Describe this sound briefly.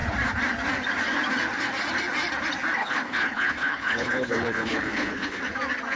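A flock of domestic ducks quacking together in a dense, continuous chatter.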